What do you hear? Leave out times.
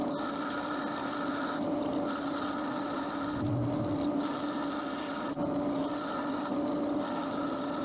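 Small bench belt sander running with a steady motor hum while a metal bracket plate is ground against the belt, the rasp of metal on the abrasive coming and going.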